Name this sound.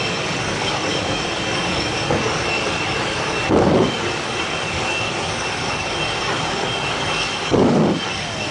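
jet engine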